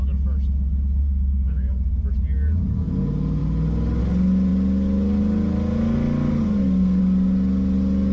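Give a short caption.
Cammed LS 5.3 V8 in a pickup, heard from inside the cab as it accelerates.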